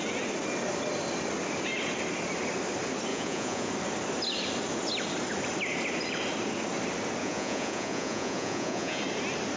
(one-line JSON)
{"title": "Mairiporã - State of São Paulo, Brazil - Brazil Atlantic Forest - Cantareira State Park - Lago das Carpas", "date": "2016-12-05 11:30:00", "description": "Recording during the morning of December 5th.\nEquipment used Sound Devices 702 & Sennheiser 8020 A/B.\nPhotograph by Ludgero Almeida.", "latitude": "-23.42", "longitude": "-46.64", "altitude": "1021", "timezone": "Europe/Berlin"}